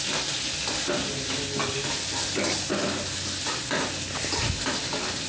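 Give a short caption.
Chopped onions and curry leaves sizzling in hot coconut oil in a steel kadai, while they are stirred: a steady frying hiss with the spoon scraping and clicking against the pan at irregular moments.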